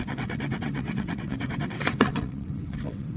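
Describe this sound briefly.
Colored pencil rubbing back and forth on paper as an area is shaded in, with a few light clicks and taps.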